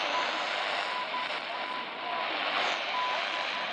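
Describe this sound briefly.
Shortwave time-signal broadcast on 15.000 MHz heard through a portable radio's speaker: steady static and hiss with fading, and a faint 1 kHz tone in short broken pulses.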